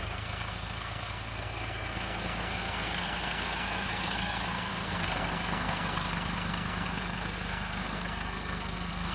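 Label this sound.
tractor engine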